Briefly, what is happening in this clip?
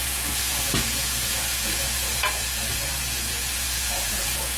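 Crabs sizzling steadily as they fry in a nonstick pan.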